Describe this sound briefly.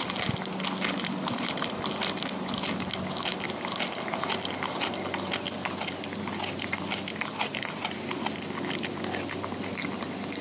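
A dog chewing and gnawing a piece of raw green tripe.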